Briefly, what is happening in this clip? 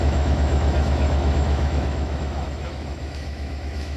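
Diesel engine of a CFR Class 65 locomotive running with a deep, steady drone.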